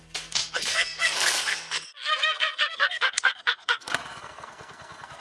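Two men laughing hard in an inserted clip. About four seconds in, this gives way to a Motorstar motorcycle engine running at idle with a steady, even beat.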